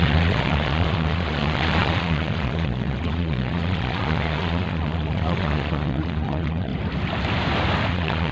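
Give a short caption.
Wind buffeting the microphone over small waves washing onto a sandy shore.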